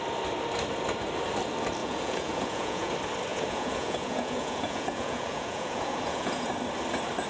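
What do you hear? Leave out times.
Passenger train behind a class 350 electric locomotive rolling over rail joints and points.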